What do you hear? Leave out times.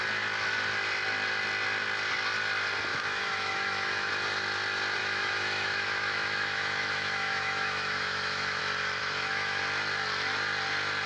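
Lynx 50 minibike engine running steadily while riding.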